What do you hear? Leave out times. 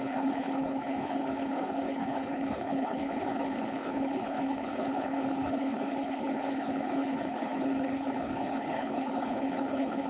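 Lampworking torch flame burning steadily: an unchanging rushing drone with a steady low hum running through it.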